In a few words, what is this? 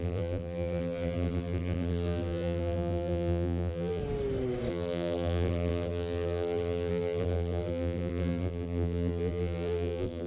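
motorcycle engine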